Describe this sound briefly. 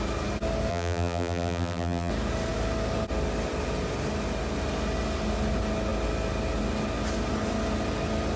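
Motorboat engine running steadily at cruising speed, with the rush of the churning wake over it.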